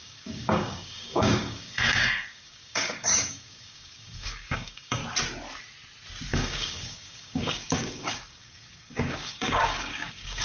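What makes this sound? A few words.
frying pan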